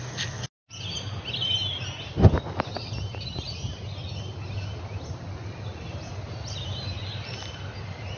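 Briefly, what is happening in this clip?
Outdoor ambience of small birds chirping on and off over a steady low background hum.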